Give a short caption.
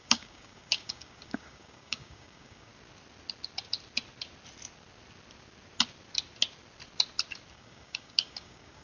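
Soft keystrokes on a computer keyboard, typing a shell command.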